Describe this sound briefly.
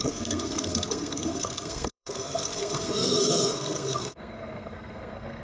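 Scuba breathing heard underwater.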